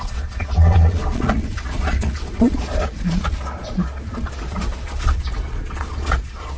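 Three-week-old Great Pyrenees puppies making brief low grunts as they move about, with pine-chip bedding rustling and crackling under them. There is a low thump about a second in.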